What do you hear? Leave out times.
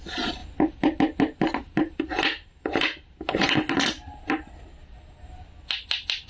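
Wooden toy fruit pieces being handled: a series of sharp wooden clicks and taps as the halves knock together, with a few short rasping scrapes in between.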